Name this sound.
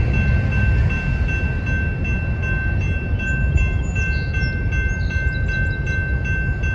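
bell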